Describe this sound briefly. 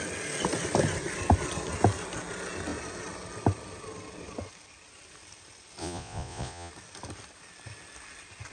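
Traxxas TRX-4 RC crawler's tyres crunching over dry leaves and twigs as it drives, with sharp snaps and knocks of sticks under the wheels.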